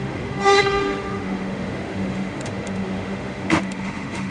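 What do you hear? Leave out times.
Steady low engine hum over street noise.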